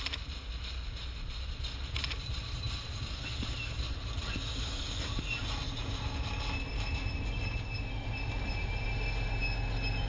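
MAN VT627 diesel railbus running in along the rails and braking to a stop: a steady low rumble that grows slowly louder as it nears, with a thin high squeal from about halfway through as it slows, and a couple of short clicks early in the run.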